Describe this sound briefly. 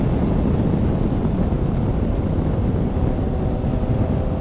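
Heavy wind buffeting on a helmet-mounted microphone at road speed, with the 2013 Triumph Tiger 800's three-cylinder engine faintly underneath, its pitch rising slowly as the bike pulls.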